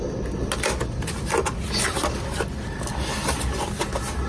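Cardboard product box being handled and turned over: a run of light clicks and taps, with one sharper knock about a second in.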